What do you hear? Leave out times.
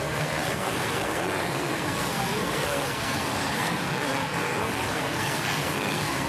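A pack of dozens of motocross and enduro bikes revving hard together as they climb sand dunes. It is a loud, unbroken mass of overlapping engines, with individual bikes' revs rising and falling through it.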